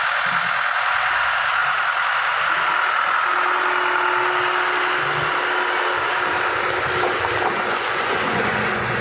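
Heavy diesel machinery running steadily: a wheel loader, a tractor and a concrete mixer truck close by. A steady hum joins about three seconds in, and the sound fades near the end.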